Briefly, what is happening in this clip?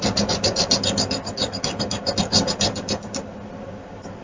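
Coloring strokes scratching on paper.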